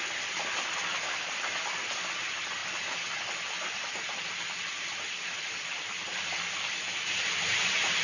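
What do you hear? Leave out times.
A metal spatula scraping and clanking against a large iron kadai as diced potatoes are stirred.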